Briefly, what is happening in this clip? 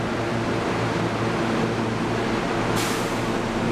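New York City Subway L train moving through the underground station: a steady heavy rumble of wheels on rail.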